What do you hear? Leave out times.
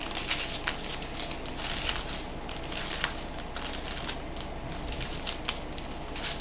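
Strips of small plastic bags of diamond-painting drills crinkling and rustling as they are handled and spread out, with many quick little crackles.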